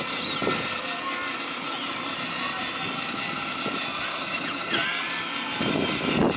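Battery-powered ride-on toy cars driving on asphalt: a steady whine from their small electric motors over the rolling of their plastic wheels, with a brief louder rumble about five and a half seconds in.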